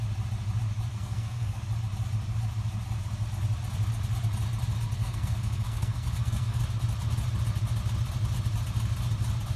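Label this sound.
car engine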